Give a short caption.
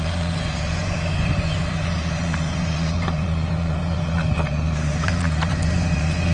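TerraGator 8103 self-propelled lime spreader's diesel engine running steadily under load as the machine drives closer, growing gradually louder.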